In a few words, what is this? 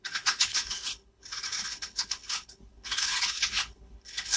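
spoon scraping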